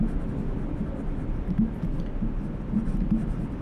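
Stylus scratching and tapping on a pen tablet in short, irregular strokes as words are handwritten.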